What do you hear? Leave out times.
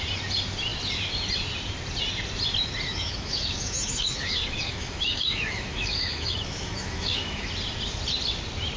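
Birds chirping and singing, a dense, irregular run of short high-pitched calls over faint outdoor background noise.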